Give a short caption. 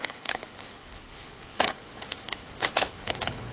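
Slats of a red-lacquered wooden folding stand clacking and knocking against each other and on the wooden bench as it is folded and unfolded by hand: irregular wooden clicks, some single, some in quick runs of three or four.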